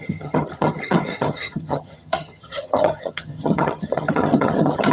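Wooden spoon beating buttercream of butter and icing sugar in a plastic bowl by hand: a quick, uneven run of knocking and scraping strokes, a few each second.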